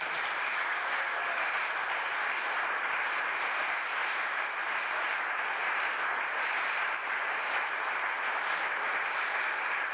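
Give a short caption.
Audience applauding steadily after a violin piece.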